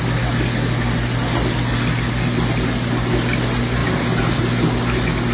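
Aquarium water circulating, a steady rush and trickle of water over the constant low hum of a running pump.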